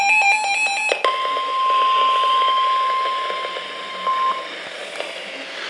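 NOAA weather alert radios sounding a severe thunderstorm warning: overlapping alarm beeps from several receivers stop about a second in, then a steady single-pitch warning alert tone holds for about three and a half seconds and stops.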